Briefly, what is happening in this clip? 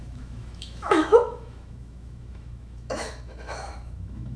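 A person crying: ragged, breathy sobs and gasps in uneven bursts.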